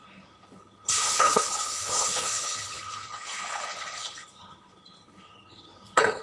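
Milk poured from a plastic packet into a steel saucepan: a steady splashing pour lasting about three seconds. Two short sharp sounds follow near the end.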